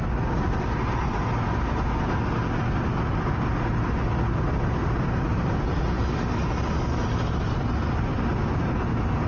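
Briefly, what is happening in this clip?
A car driving on a highway: steady engine and road noise with a constant low hum.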